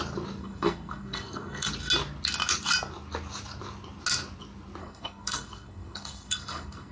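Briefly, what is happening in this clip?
Close-up eating sounds of a person eating rice and salted fish by hand: chewing with many short crisp crunches and mouth clicks.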